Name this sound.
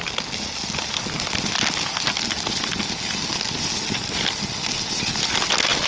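campfire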